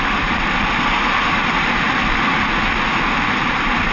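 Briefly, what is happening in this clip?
Wind rushing over a bike-mounted action camera and tyres rolling on a gravel road during a downhill ride, with small irregular rattles and knocks from the rough surface.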